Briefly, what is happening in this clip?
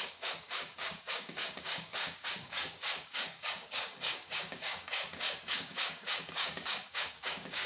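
Hand-pump powder sprayer dusting red velvet decorating powder onto a cake.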